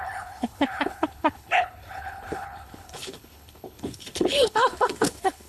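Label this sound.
dog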